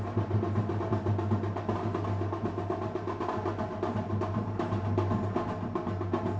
People playing drums at night for the Goddess Durga.
12 October 2015, 23:39